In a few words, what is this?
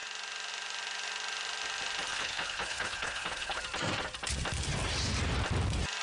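machine noise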